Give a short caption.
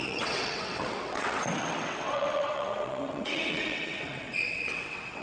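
Badminton rally in a hall: rackets striking the shuttlecock with sharp cracks a few times, amid short high squeaks of shoes on the court mat and voices in the background.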